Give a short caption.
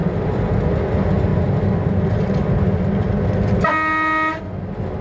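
Train running along the track, a steady rumble heard from the driver's cab.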